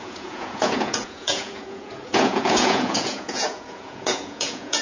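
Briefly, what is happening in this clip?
Metal spatula knocking and scraping against a metal kadai while stirring leafy greens: irregular single clinks.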